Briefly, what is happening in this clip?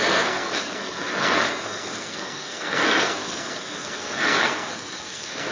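Donmet 132A micro oxy-acetylene welding torch flame hissing steadily while welding a steel pipe with filler wire.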